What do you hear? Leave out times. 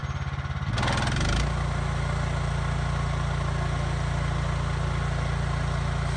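Frontier OS23 portable bandsaw sawmill's engine running steadily, with two sharp clicks along the way.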